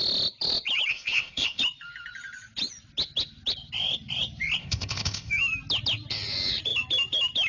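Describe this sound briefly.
Asian pied starling (jalak suren) singing hard: a long, continuous run of rapid chattering clicks mixed with slurred, gliding whistles.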